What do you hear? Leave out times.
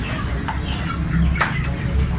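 Butchers' knives cutting chicken on wooden chopping blocks: irregular sharp knocks and scrapes.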